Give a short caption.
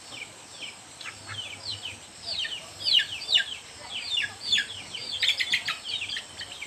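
Chickens calling: many short, high chirps that each slide downward in pitch, coming in quick loose bursts.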